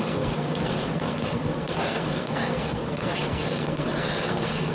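Wooden pencil scratching faintly on poster board as an outline is sketched, with a few light ticks.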